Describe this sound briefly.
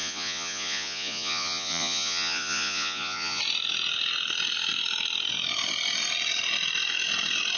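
Petrol brush cutter running, its engine speed rising and falling as it cuts through long grass and weeds.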